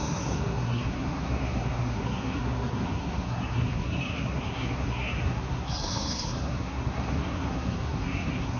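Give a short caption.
Small birds chirping in short repeated calls, with two higher buzzy calls, over a steady low background rumble.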